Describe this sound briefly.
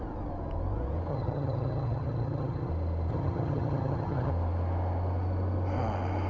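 Touring motorcycle's engine running under the rider, with road and wind noise.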